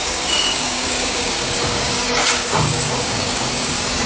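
CNC wire bending and welding machine running with a steady mechanical hum. About halfway through there is a sharp click, followed a moment later by a heavier thud as the machine cycles.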